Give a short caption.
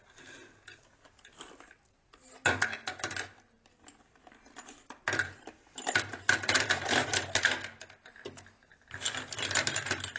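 Sticks of chalk clatter and rattle onto a dish in short bursts.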